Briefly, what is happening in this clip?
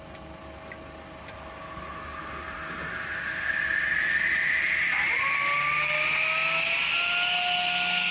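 Toughcut COBALT 25 semi-auto edgebander's motors starting up.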